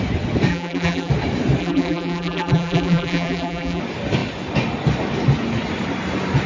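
Red-and-grey Indian Railways LHB coaches of the 15554 Vaishali Superfast Express rolling slowly past along the platform. The wheels rumble steadily and clack at uneven intervals over the rail joints.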